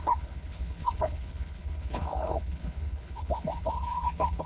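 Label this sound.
chicken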